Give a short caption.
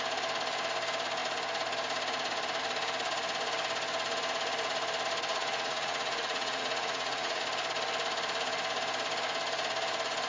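Home-movie film projector running steadily with an even mechanical whir.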